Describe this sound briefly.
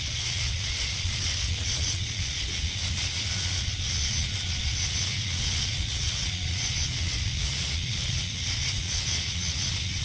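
Steady hiss with a low hum underneath.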